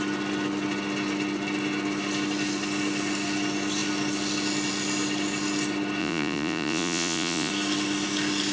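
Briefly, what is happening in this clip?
Record Power wood lathe running with sandpaper held against a spinning wooden chisel handle: a steady motor hum under the rasping hiss of the abrasive on the wood, which comes and goes as the paper is pressed on and eased off.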